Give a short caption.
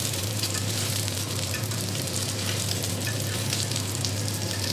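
Wagyu steak sizzling steadily on a hot steel teppanyaki griddle, with a few light clicks of the knife and carving fork on the plate as the meat is sliced. A steady low hum runs underneath.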